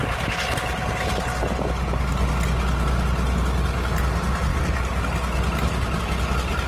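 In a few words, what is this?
diesel locomotive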